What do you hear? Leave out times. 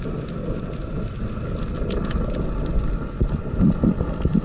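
Underwater reef ambience picked up by a diver's camera: a steady low wash with scattered faint clicks.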